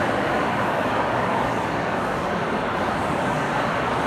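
Steady background din inside a large church, an even wash of noise with no distinct events.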